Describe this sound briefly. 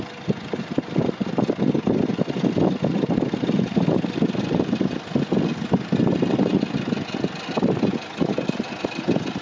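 Forklift engine running at idle and low revs, uneven and rattly, with frequent irregular knocks and clanks over it.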